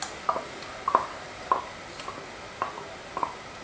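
Soft plops, about seven of them at uneven intervals of roughly half a second, from a clay pot of boiling tamarind water as ground masala paste is spooned into it from a mixer jar.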